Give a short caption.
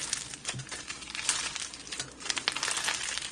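Crunchy floam slime (white glue slime packed with foam beads) being squeezed, kneaded and stretched by hand, giving a dense, irregular crunching and crackling of the beads, louder in clusters.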